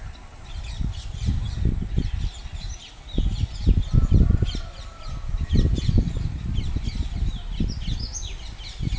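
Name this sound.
birds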